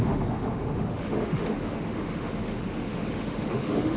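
Steady rumble of road and engine noise inside the cabin of a moving passenger van.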